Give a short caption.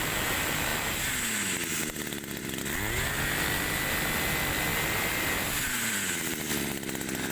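Small petrol engine of a 22cc Makita grass trimmer running and being revved.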